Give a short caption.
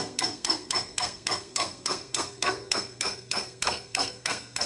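Hammer tapping a long pivot bolt through a trailing-arm mount.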